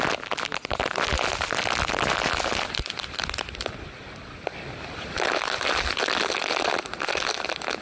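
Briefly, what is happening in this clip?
Hurricane rain and wind: heavy rain pelting down in gusts, with crackling as drops strike the microphone.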